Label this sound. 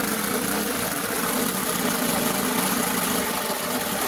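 lawn mower engine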